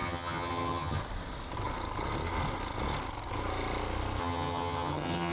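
Vitacci Bashan BSR Raven 250 motorcycle engine running as the bike is ridden, a steady low hum that grows louder near the end as it picks up speed. The engine is running smoothly, its rough idle cured by reconnecting a vacuum hose that had popped off.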